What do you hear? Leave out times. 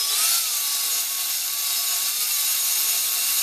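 Electric angle grinder with a flap disc grinding rosette welds flush on a steel plate: a steady motor whine under a grinding hiss.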